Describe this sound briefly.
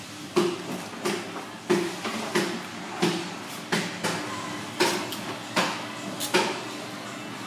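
Knife chopping on a cutting board.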